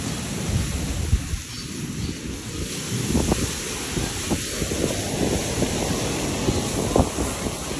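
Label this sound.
wind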